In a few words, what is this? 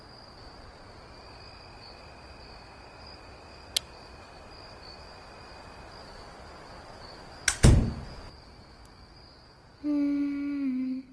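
ambience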